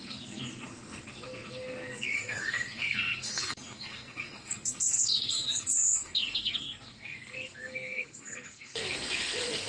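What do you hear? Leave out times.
Small birds chirping and singing.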